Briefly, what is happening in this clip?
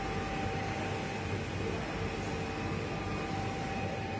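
Richpeace automatic single-head pattern sewing machine running as its head travels and stitches through fabric: a steady mechanical running noise with a high, steady whine.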